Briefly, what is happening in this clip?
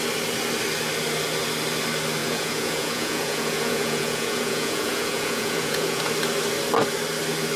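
Steady low room hum.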